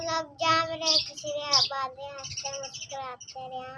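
Birds chirping continuously, with a child's high voice in short pitched phrases alongside.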